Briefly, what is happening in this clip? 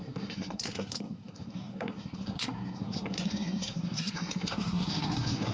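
Scattered light clicks and taps of plastic and small metal parts as the plastic upper housing of an electric iron and its screws are handled during reassembly.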